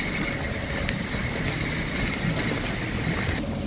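Low, flickering rumble of wind buffeting a handheld camera's microphone as the person walks, with a faint steady high tone that cuts off near the end.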